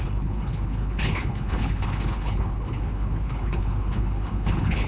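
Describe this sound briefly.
An engine running steadily at idle with a low hum.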